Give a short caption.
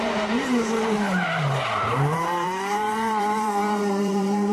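Renault Clio R3 rally cars' 2.0-litre four-cylinder engines at full effort on a tarmac stage.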